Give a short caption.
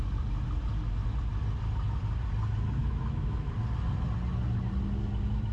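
Car engines running at low speed as a line of classic and sports cars drives slowly past one after another.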